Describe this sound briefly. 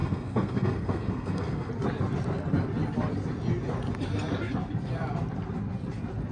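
Busy restaurant background: other diners' voices murmuring over a steady low rumble, with a few small clicks and knocks from food and plate handling.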